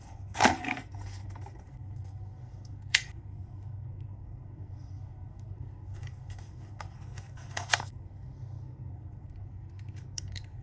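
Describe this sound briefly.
Hands handling a Polaroid SX-70 accessory kit: cardboard packaging, small plastic lens attachments and the camera itself, giving scattered short clicks and rustles over a steady low hum.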